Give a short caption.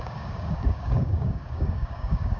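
Hurricane Irma's wind gusting hard and buffeting the microphone with a heavy low rumble.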